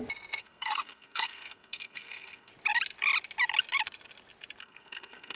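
Screws being turned out of the metal case of a Commodore PC 20 III computer with a screwdriver. It comes as short bursts of squeaky scraping and clicks, a few turns at a time.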